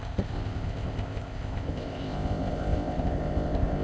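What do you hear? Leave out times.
Inside the cab of a 1929 Ford Model A pickup on the move: the four-cylinder engine and drivetrain are running with a steady low rumble, mixed with wind and road noise.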